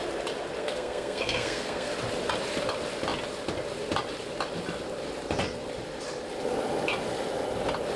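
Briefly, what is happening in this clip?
Sweet and sour pork being stir-fried in a wok: the sauce sizzles steadily while a metal ladle scrapes and clacks against the wok.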